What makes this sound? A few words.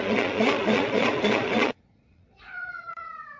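angle grinder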